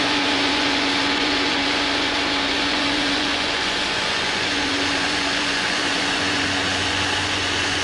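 Vacuum cleaner running steadily: a loud rush of air with a steady motor hum beneath it, fading slightly near the end.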